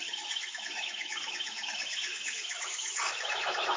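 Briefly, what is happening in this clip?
A twist drill cutting into a steel line boring bar in a milling machine spindle, drilling holes for set screws.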